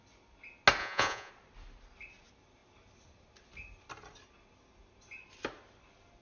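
A metal kitchen knife set down on the countertop: two loud clanks about half a second in, ringing briefly. Lighter knocks follow, then near the end a sharp tap of the knife blade cutting through a cucumber onto the cutting board.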